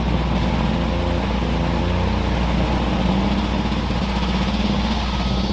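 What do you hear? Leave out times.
Turbocharged super stock pulling tractor engine running at the line.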